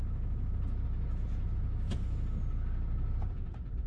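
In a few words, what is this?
intercom tone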